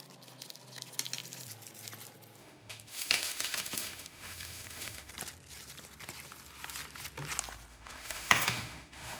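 Fabric chest holster being handled: faint rustling and crinkling of the material and straps, louder for a stretch starting a little over three seconds in, with a sharp, brief sound near the end.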